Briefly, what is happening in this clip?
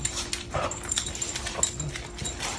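A dog searching over a hard laminate floor: its claws click and tap irregularly as it moves about, with sniffing.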